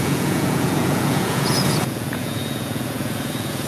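Steady outdoor background noise with a low rumble. A brief faint high chirp comes just before an abrupt change in the background about two seconds in.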